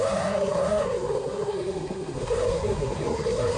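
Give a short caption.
Multirotor drone's electric motors and propellers whining.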